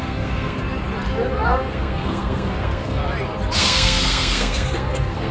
Vereinigtes Königreich - Brighton, pier, dolphin race
At Brighton Pier, a full artificial amusement area - the sound of a man announcing and commenting a game called dolphin race.In the background the sounds of other venues on the fairground and an electric trolley passing by.
international city scapes - topographic field recordings and social ambiences
4 October, 12:00